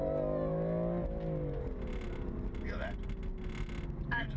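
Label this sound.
car engine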